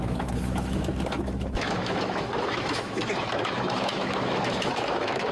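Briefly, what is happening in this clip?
Car engine running with a steady low hum, heard inside the cabin.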